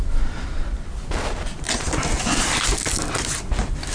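Cardboard box flaps being pulled open, with rustling, scraping and crinkling of the packaging. It starts a little over a second in, with several sharper scrapes in the middle.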